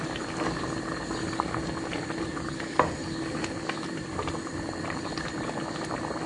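Thick lotha and prawn curry boiling hard in a metal pot, a steady mass of bubbling and popping over a faint steady hum. A single sharp knock comes about two and a half seconds in.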